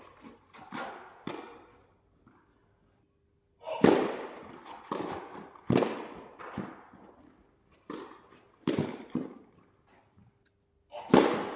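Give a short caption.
Tennis rally.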